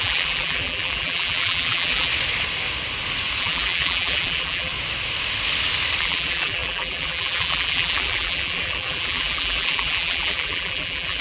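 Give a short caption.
Water jets of a ground-level pavement fountain splashing onto wet paving.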